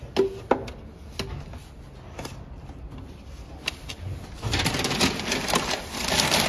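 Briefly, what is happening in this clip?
Magazines being handled and set into a clear plastic display rack, with a few light taps and clicks against the rack.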